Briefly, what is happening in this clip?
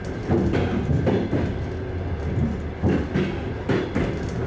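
Wheels of a Russian passenger railway car clattering over the rail joints of jointed track, in repeated clusters of sharp knocks over a steady rumble, heard from inside the car's vestibule.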